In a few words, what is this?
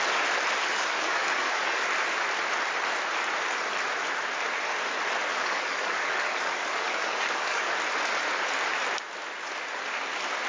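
applause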